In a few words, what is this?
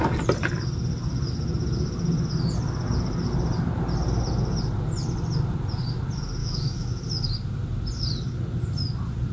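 bird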